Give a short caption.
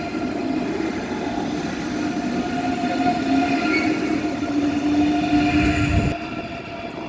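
Deutsche Bahn ICE high-speed train moving along the platform close by: the rush of the carriages under several steady whining tones from its electric traction equipment, growing louder.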